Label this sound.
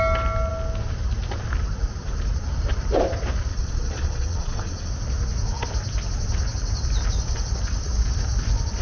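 bell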